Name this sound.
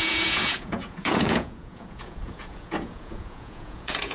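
power drill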